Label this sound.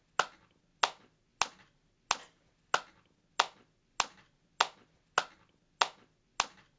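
hand clapping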